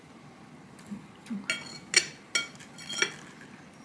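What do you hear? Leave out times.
Metal fork and knife clinking and scraping against a ceramic bowl while cutting into a soft peach dessert.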